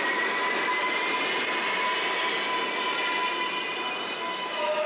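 R143 subway train pulling away into the tunnel: steady rail and wheel noise with high whining tones, one of them rising slowly in pitch as the train gathers speed. A new, lower tone comes in near the end.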